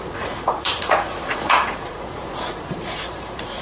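Two Boxer dogs, an adult and a puppy, playing tug-of-war over a plush toy: a cluster of short, sharp sounds from the dogs in the first two seconds, the loudest near the end of that cluster, then quieter scuffling.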